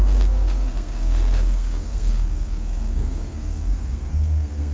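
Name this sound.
hairspray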